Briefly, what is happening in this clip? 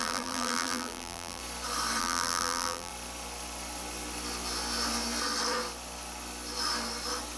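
Bench grinder running with a diamond dresser being moved across the face of the spinning grinding wheel: a steady motor hum under a gritty scraping that swells and fades as the diamond cuts, truing the wheel face flat and parallel.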